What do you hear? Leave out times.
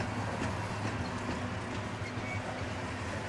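Freight train of covered grain hopper cars rolling past: a steady rumble of steel wheels on rail with clickety-clack over the rail joints.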